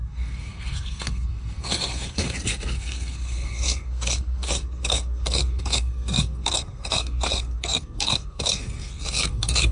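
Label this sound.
soil scraping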